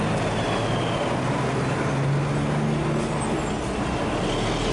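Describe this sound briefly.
Busy street traffic: engines of passing cars, tuk-tuks and motorbikes running.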